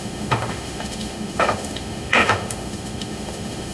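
A stirring utensil scraping against a pot of thickening roux-and-stock sauce, four faint, brief scrapes, the loudest a little past the middle.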